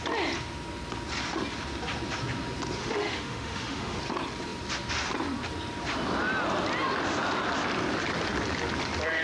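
Tennis rally: a ball struck by rackets several times, about a second and a half between hits, in the first half. From about six seconds in, a crowd reacts with a swell of voices as the point ends.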